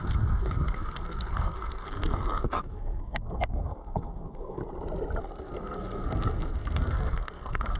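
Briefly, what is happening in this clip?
Underwater ambience.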